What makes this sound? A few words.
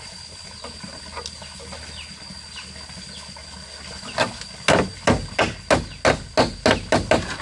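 wood strikes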